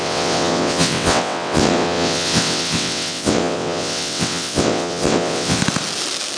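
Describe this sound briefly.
Professional aerial fireworks display: a dense, unbroken barrage of shell bursts and bangs over constant crackling.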